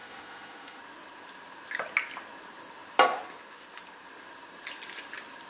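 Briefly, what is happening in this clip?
Soup being ladled from a pot into a ceramic bowl: faint pouring and dripping of broth with rice cake slices, and a few light knocks of the plastic ladle against the bowl.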